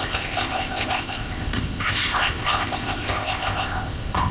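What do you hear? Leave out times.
A plastic spoon stirring chicken in a nonstick frying pan: faint scraping and small ticks.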